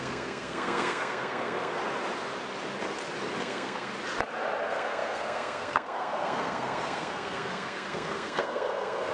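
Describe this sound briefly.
Ice skate blades carving and scraping on tunnel ice, in waves that rise and fall.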